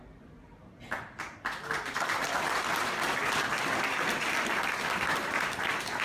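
Audience applause: after about a second of quiet, a few scattered claps start and swell into steady clapping.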